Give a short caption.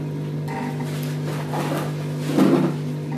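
Rummaging and clinking of fish-food containers being handled.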